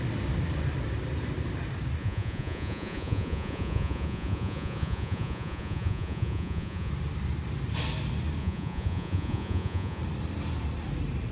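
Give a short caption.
Busy road traffic of motorcycles and cars passing over a level crossing, a steady low engine rumble.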